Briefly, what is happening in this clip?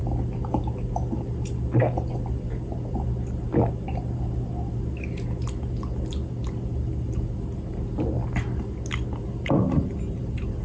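A person swallowing carbonated energy drink from a glass in several quiet gulps, with faint mouth clicks over a low steady hum.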